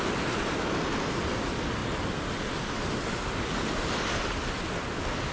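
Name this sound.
ocean waves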